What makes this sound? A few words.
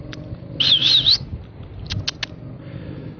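whistle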